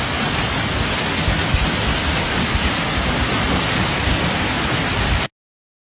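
Heavy downpour in a hailstorm: a steady hiss of precipitation striking the ground, with irregular low thuds, cutting off abruptly about five seconds in.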